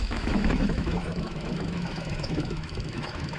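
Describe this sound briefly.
Mountain bike riding down a dirt trail: tyre noise and a steady low rumble, with scattered clicks and rattles from the bike.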